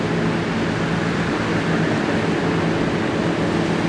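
Surf washing onto a sandy beach: a steady rush of waves with wind on the microphone, over a constant low hum.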